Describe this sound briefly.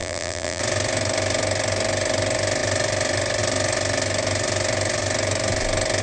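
A steady machine-like drone with a fast, even rattle under a constant hum, unchanging throughout.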